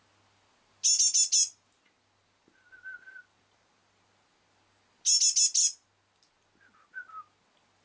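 Great tit calling twice: each call a short burst of about four rapid, high notes, followed a moment later by a few softer, lower notes.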